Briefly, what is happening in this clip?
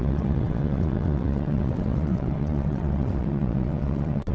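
Steady low roar of an airliner cabin: engine and airflow noise heard from a passenger seat.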